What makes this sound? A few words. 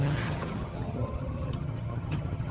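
UTV engine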